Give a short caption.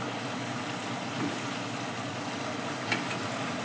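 Masala of oil, ground spices and ginger-garlic paste bubbling and sizzling steadily in a kadai over a gas flame as it fries.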